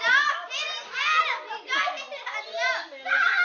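Several children shouting and squealing at play, high voices rising and falling and overlapping with no pause.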